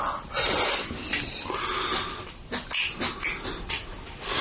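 A man slurping noodles from a bowl, twice, and chewing, with a few sharp clicks of chopsticks against the porcelain dishes in between.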